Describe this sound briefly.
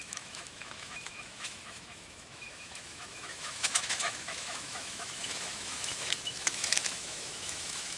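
Dry grass and scrub rustling and crackling, with scattered sharp twig snaps, as someone moves through the undergrowth.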